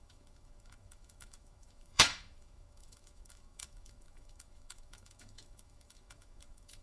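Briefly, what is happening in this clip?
Douglas fir logs burning in a fireplace, crackling with many small scattered clicks over a low steady rumble.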